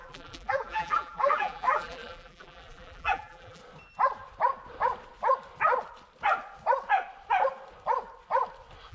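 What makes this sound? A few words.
dog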